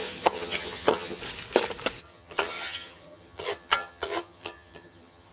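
A metal ladle stirs chopped ginger, garlic, galangal and shallot through a hot, sizzling sauce in a metal pot, scraping and clinking against the pot. The sizzle stops about one and a half seconds in, leaving separate ringing metal clinks.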